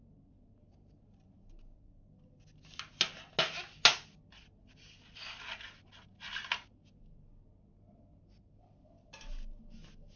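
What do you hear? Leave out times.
Handling noises from a set-top box's plastic case and its plastic viewing card: irregular clicks and short scrapes in scattered clusters.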